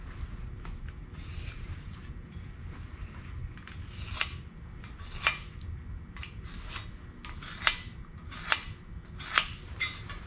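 Marker scratching cut lines onto a steel tube, with a string of sharp light clicks and taps on the metal. Near the end comes a louder metallic clatter.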